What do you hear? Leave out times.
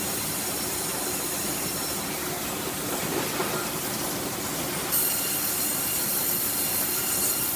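CNC sawmill running with a steady mechanical noise, broken by three stretches of a louder high-pitched squealing whine as the saw cuts boards from a log fed through on the carriage.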